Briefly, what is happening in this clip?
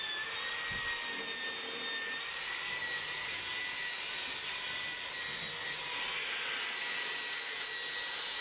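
Corded electric drill spinning a round bristle brush, its motor giving a steady high whine that wavers slightly in pitch as the brush is pressed against the ceramic washbasin and the metal tap, with the hiss of the bristles scrubbing.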